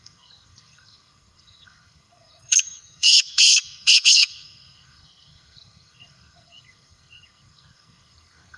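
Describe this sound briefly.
Black francolin calling: a short first note.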